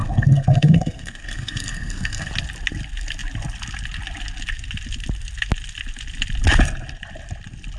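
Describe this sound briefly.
Water gurgling and sloshing around an underwater camera on a speargun, in uneven swells of low rumbling water noise. There are a few sharp clicks.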